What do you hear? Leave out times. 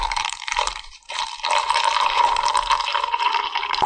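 Milk pouring in a thin stream from a metal pitcher into a glass of iced coffee over ice, a steady trickling splash with a few brief breaks.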